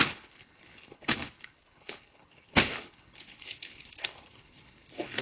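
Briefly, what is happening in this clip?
Machete slashing through undergrowth.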